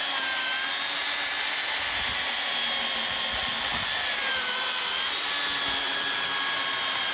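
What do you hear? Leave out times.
Makita UC4051A electric chainsaw (14.5-amp motor, 16-inch bar) starting up and cutting crosswise through a frozen birch log. The motor whine is loud and steady, with its pitch sagging and recovering several times as the chain bites under load.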